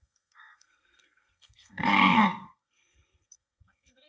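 A single short, loud vocal call about two seconds in, falling in pitch; a few faint clicks around it.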